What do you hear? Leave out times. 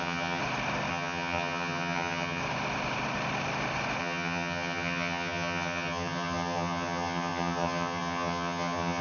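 Fire engines' diesel engines running at a steady speed, driving the fire pumps that feed the hoses.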